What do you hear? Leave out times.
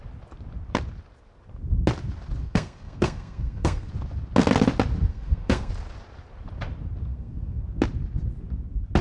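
Senatore Fireworks daytime aerial shells bursting overhead: a long, irregular run of sharp, loud bangs, often in quick clusters, over a continuous echoing rumble.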